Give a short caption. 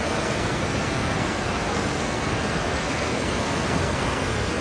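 Steady rushing roar of the Niagara River's class 6 whitewater rapids, unchanging throughout.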